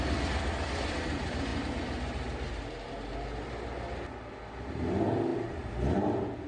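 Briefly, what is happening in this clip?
Ford Mustang GT's 4.6 L V8 running at low speed with a steady deep rumble as the car reverses out of the garage.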